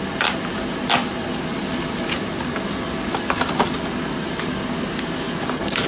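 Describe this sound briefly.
A Pokémon card booster box being opened: scattered light clicks and taps from handling it.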